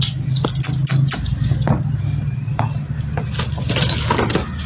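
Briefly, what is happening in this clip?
A dog's metal chain clinking in scattered sharp clicks and taps as the dog moves about.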